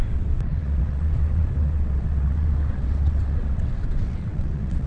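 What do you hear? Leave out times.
Steady low rumble of outdoor background noise, with a few faint clicks now and then.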